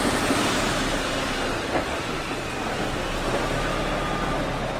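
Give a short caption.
Mercedes-Benz Arocs 8x8 tipper truck's diesel engine running as the truck drives off-road over gravel, growing fainter as it moves away.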